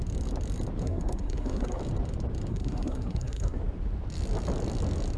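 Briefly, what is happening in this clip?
Steady low rumble of wind and water noise on a camera microphone aboard a trolling boat.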